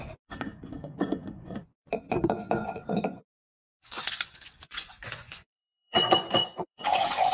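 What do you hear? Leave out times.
Kitchen ASMR sounds.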